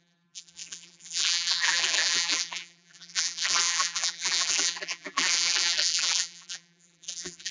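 Clear plastic wrapper crinkling and tearing as it is pulled off a roll of kinesiology tape, in four bursts with short pauses between; the last is fainter.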